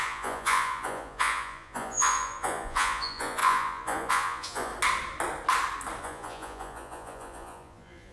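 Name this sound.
table tennis ball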